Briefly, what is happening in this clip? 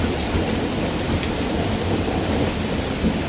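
Heavy rain falling on puddles and muddy runoff water.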